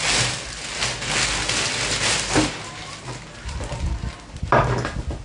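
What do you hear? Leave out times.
Thin plastic bag rustling and crinkling as paper scraps are gathered and stuffed into it.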